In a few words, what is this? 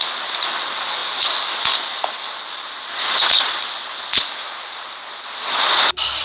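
recording hiss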